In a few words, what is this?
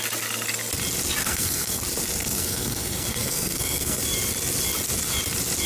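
frying food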